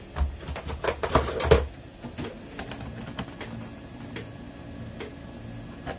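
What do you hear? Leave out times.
Irregular light clicks and small knocks of hard plastic and metal as hands and pliers work at a chainsaw's air-filter housing.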